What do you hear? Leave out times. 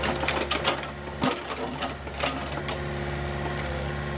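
Diesel mini excavator running.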